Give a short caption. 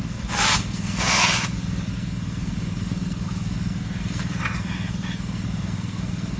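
A steady low hum.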